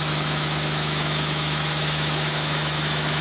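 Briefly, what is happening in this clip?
Wood-Mizer LT40 hydraulic band sawmill running steadily, its band blade sawing a board off a green pine cant.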